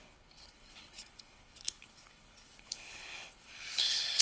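Scissors snipping at the frayed end of nylon paracord: a few faint clicks of the blades, then a louder cut near the end.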